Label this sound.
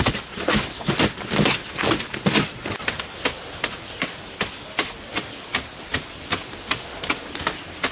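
digging tool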